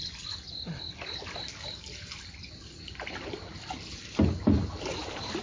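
Water trickling and dripping, with two heavy thumps close together about four and a half seconds in.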